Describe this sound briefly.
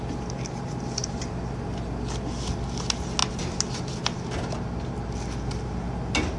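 Steady low machine hum.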